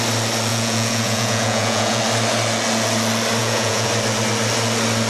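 STIHL motorized backpack mist blower running steadily at high speed while spraying, its small engine giving a constant buzzing drone with the fan's rushing air.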